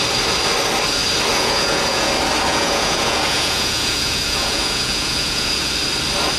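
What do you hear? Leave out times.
Gas brazing torch flame hissing steadily against a copper refrigeration pipe joint, with dry nitrogen purging through the tube to keep scale from forming inside.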